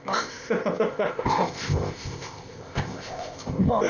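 A boy gagging and coughing from the burn of an extremely hot chip, close to throwing up. There is a run of short strained sounds, then a long breath, then a loud cough near the end.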